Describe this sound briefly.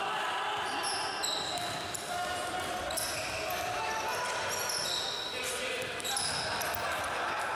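Indoor futsal play in an echoing sports hall: ball kicks and bounces on the wooden court, many short high shoe squeaks, and players shouting.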